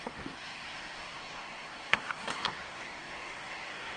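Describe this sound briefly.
Keurig single-serve coffee maker: sharp clicks as the lid and a K-cup pod are handled, over a steady rush of water running through the machine as it brews.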